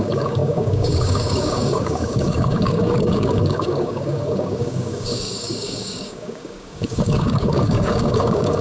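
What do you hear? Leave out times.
Scuba diver breathing through a regulator underwater: a short hiss on each inhalation.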